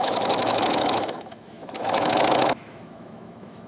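Singer electric sewing machine stitching through layered denim in two runs of rapid, even needle strokes, the first about a second and a half long, then a short pause and a shorter second run that stops abruptly.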